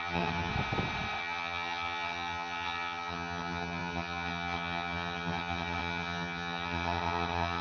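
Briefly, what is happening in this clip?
Electric heat gun running steadily, its fan motor whining with a low hum underneath.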